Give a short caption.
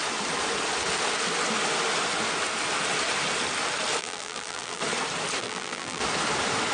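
Ocean surf washing ashore.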